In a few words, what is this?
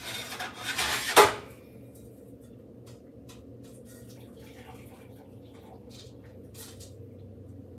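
pot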